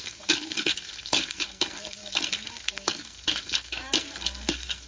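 Pork pieces frying in oil in an aluminium wok, sizzling, while a metal spoon stirs and scrapes them around the pan in repeated strokes, roughly two a second. The pork, boiled beforehand, is being fried until browned.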